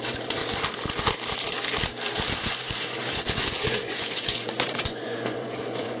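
Plastic wrapping crinkling and crackling as it is pulled off a new Blu-ray case, a dense run of small clicks that tails off near the end.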